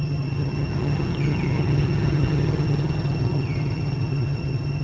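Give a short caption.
Motorcycle engine idling with a low steady rumble.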